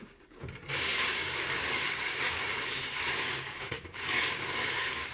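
Plastic bingo balls clattering and tumbling inside a hand-cranked wire bingo cage as it is spun, starting about a second in, with a brief lull near four seconds.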